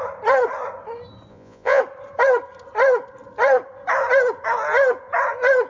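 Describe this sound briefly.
Coon hounds barking treed at a raccoon up a tree.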